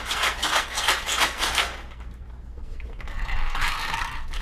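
Rapid, rhythmic rattling, several strokes a second, fading after about two seconds; a fainter rattle with a ringing tone follows near the end.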